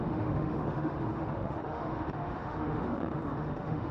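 Steady engine and road noise inside a moving car, with no sudden events.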